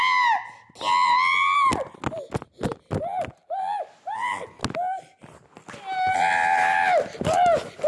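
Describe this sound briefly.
Children shrieking and screaming in high voices.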